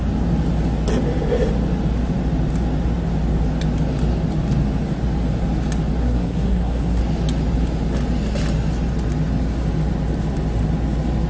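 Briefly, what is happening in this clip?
A steady low rumble of background noise, with small scattered clicks and ticks from a chinchilla gnawing and handling a cholla-wood chew toy.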